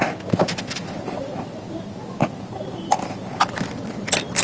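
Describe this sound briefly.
Sharp plastic clicks and snaps as a flat-blade screwdriver pries the speaker baffle out of a JBL GO's plastic housing.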